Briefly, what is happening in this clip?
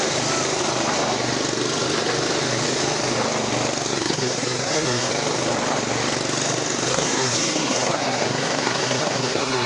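Motorcycle engine running steadily at high revs as it circles the wall of a wall-of-death drum.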